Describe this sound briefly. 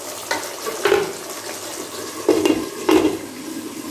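Chicken and tomato stew bubbling at a simmer in a pot as its liquid cooks down, with a few knocks of a wooden spatula against the pot.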